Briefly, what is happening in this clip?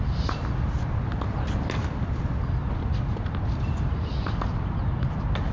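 Tennis balls struck by racquets and bouncing on a hard court during a rally.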